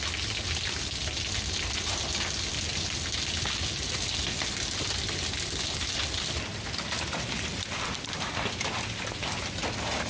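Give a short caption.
Hail and rain pelting down in a dense, steady patter of many small impacts, with a low rumble underneath.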